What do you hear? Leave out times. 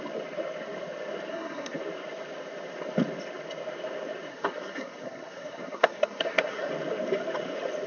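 Underwater swimming-pool sound picked up by a submerged camera: a steady muffled rush of water, with scattered knocks and thuds from players struggling at the bottom.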